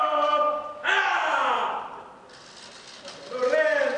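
A man singing loudly solo without accompaniment: a held note, then a loud falling wail about a second in, and another swooping note near the end.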